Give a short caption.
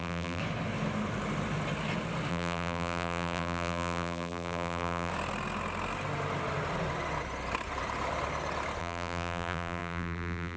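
Farm tractor's diesel engine running steadily as it works a front loader.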